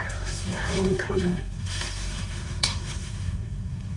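Artificial flower stems and leaves rustling and scraping as they are handled and pushed into a table arrangement, with one sharp click about three seconds in.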